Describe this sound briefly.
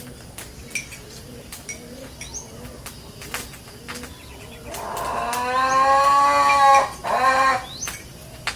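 A cow mooing.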